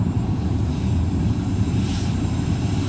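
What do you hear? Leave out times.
Diesel locomotive approaching slowly around a sharp curve.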